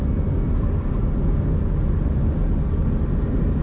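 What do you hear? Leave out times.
Nissan car driving along a road: a steady low rumble of engine and tyre noise.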